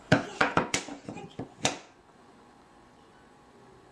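Wooden peg-puzzle pieces clacking against the wooden puzzle board: a quick run of sharp knocks in the first two seconds, then quiet room tone.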